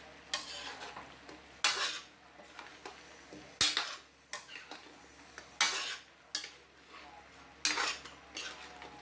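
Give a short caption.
A metal spatula scrapes and clacks against a metal wok as a saucy gizzard adobo is stirred, over a steady simmering hiss.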